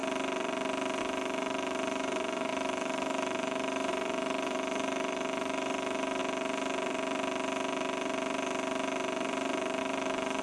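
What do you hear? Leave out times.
A steady mechanical drone holding several constant pitches, like a motor running at an even speed without let-up.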